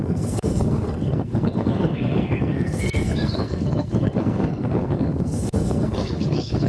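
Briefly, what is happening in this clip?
Birds chirping in a few short bursts over a steady outdoor rumble.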